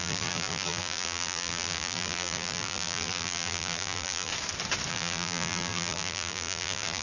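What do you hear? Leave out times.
Blizzard: wind-driven snow giving a steady hiss full of tiny crackling ticks, with a faint low rumble of wind underneath.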